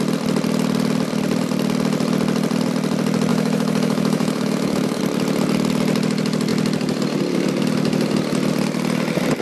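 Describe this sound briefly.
XYZ 20cc two-stroke gasoline engine of a model airplane, with its propeller, idling steadily at about 2,400 rpm.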